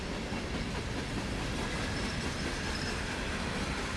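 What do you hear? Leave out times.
Norfolk Southern freight train passing close by. The diesel locomotives go by first, their tones dropping a little in pitch.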